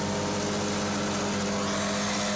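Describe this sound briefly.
Tractor engine running under steady load while a rear-mounted Pre-Chop straw chopper shreds stubble and sprays the chopped straw out, a steady machine hum with a rushing hiss on top.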